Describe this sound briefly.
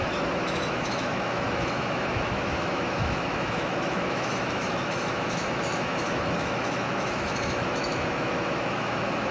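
Hydraulic aerial work platform (boom lift) running steadily with a continuous engine noise.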